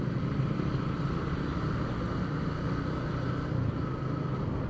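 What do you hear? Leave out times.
Yamaha Vixion single-cylinder four-stroke motorcycle engine running while riding, heard from on the bike with road and wind noise.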